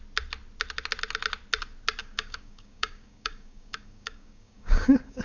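Keys on a mechanical keyboard fitted with NK Blueberry tactile switches being pressed: a quick run of clacks about a second in, then single presses spaced out. A short wordless vocal sound comes near the end.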